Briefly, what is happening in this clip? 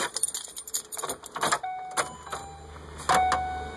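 Car keys jangling and clicking as the ignition key is turned.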